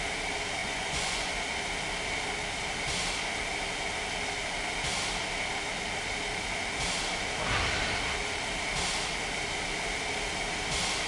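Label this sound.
train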